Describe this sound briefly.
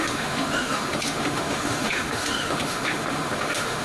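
Kitten suckling milk from a baby bottle.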